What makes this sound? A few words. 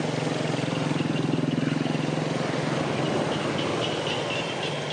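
vehicle engine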